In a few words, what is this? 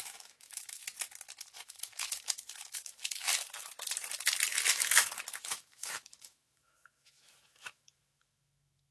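foil wrapper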